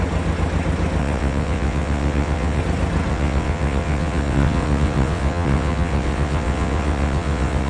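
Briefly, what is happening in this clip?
A vehicle engine idling steadily with an even low throb.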